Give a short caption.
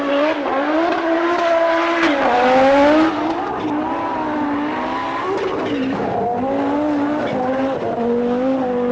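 Audi Quattro Group B rally cars' turbocharged five-cylinder engines at full throttle, the pitch climbing and dropping over and over as the cars change gear.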